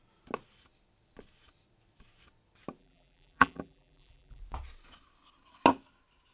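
About six sharp wooden knocks and taps, spread unevenly over a few seconds, as a stained wooden scale base is handled and set against the workbench. The two loudest come a little past the middle and near the end, with a faint rubbing sound between them.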